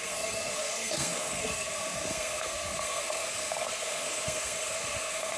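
Miniature steam locomotive standing in steam, hissing steadily, with one sharp click about a second in.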